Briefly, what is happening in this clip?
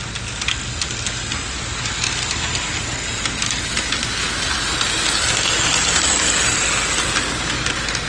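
HO-scale model train rolling along its track: a soft hiss of small wheels on rail with irregular sharp clicks over the track joints.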